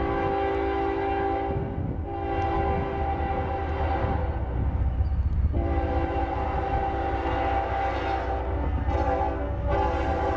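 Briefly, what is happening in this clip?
Norfolk Southern GE ES44AC diesel locomotive sounding its air horn in a series of blasts for a grade crossing as it approaches, over the low rumble of the train. The last blast is the longest and loudest, and it drops in pitch as the locomotive passes.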